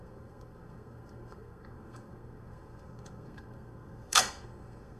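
Small clicks and taps of laptop parts being handled and pried apart by hand, with one loud, sharp snap about four seconds in as a piece is bent and forced.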